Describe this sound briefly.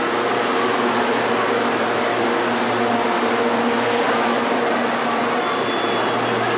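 Steady machine hum with a rushing, air-like noise, holding even throughout.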